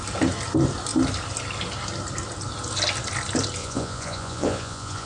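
Broth poured from a metal pot into a clay tagine, faintly, with a few soft drips and light knocks as the pour ends.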